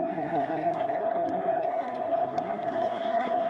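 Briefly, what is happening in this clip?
Underwater ambience picked up by a submerged camera: a steady single-pitched hum over an even hiss, with scattered faint clicks.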